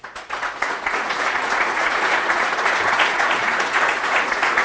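Audience applause in a lecture hall: many people clapping, starting just after the talk ends, building over the first second, then holding steady.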